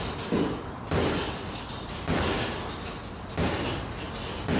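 Boxing-glove jabs landing on a hanging heavy bag, about five punches roughly one a second, each thud followed by a clink of the bag's hanging chains.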